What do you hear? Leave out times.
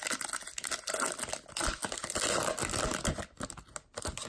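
Foil wrapper of a Topps Chrome baseball card pack being torn open and crinkled by hand. The crackling is dense and continuous.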